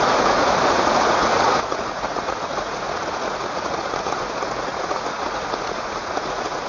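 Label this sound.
rain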